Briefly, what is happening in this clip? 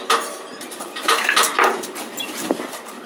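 Steel mason's trowel scraping and clinking on cement mortar and stone in irregular strokes, each clink with a faint metallic ring.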